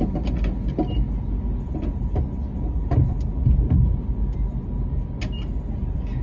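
Inside a car with the engine idling: a steady low rumble with scattered clicks and knocks, and two louder thumps about three and four seconds in.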